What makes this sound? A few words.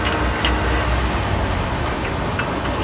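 hand tool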